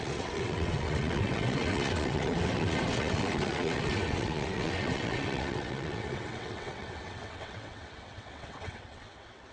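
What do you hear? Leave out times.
Passenger express coaches running past on the rails, wheels clacking over the track.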